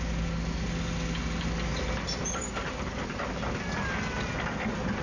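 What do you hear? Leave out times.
Sumitomo hydraulic excavator's diesel engine running steadily.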